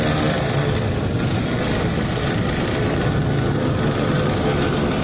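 A small motorbike engine running steadily at an even cruising speed, with a constant low hum.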